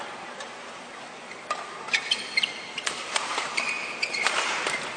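Badminton rally: rackets striking the shuttlecock with sharp clicks in an irregular exchange, starting about one and a half seconds in, with short high squeaks of shoes on the court.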